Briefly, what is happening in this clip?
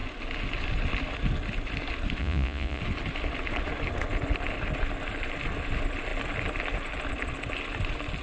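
Electric mountain bike being ridden along a trail.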